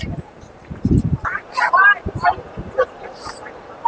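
Voices of passers-by talking nearby in short, scattered snatches, with two brief low thumps, one near the start and one about a second in.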